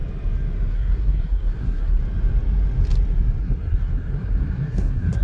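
Steady low rumble of a car driving slowly on town streets, engine and road noise heard from inside the cabin, with two faint short ticks about three and five seconds in.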